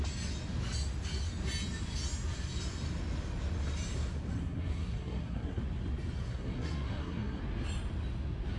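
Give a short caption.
Freight train's covered hopper cars rolling past close by: a steady, heavy rumble of steel wheels on rail.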